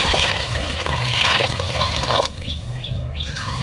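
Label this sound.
pouring water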